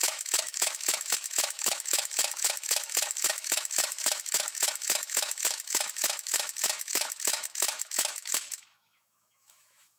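Sig Sauer MPX ASP air rifle, powered by a 12-gram CO2 cartridge, firing a rapid string of semi-automatic pellet shots, about three sharp cracks a second. The string stops about eight and a half seconds in.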